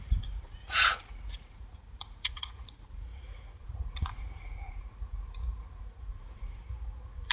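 Small handling clicks and rattles of a screwdriver and the ignition switch's electrical part being turned and fitted by hand: a brief rustle about a second in, then a few scattered sharp clicks, the sharpest near the end.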